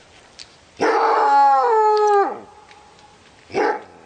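A trapped coyote gives one long howl, about a second and a half, that steps down in pitch and trails off in a falling glide, then a single short, sharp bark near the end.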